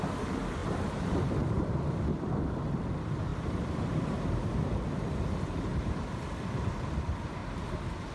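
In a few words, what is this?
thunder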